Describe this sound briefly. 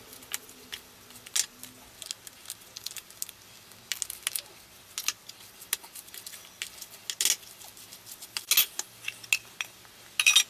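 A cleaver blade and a plastic spatula scraping and knocking against a stainless steel mixing bowl as diced potato, egg and shrimp salad is tossed. Irregular clinks and scrapes come in bursts.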